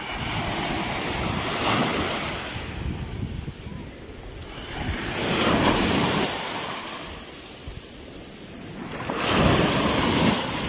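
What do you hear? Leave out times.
Small waves breaking and washing up a sandy shore.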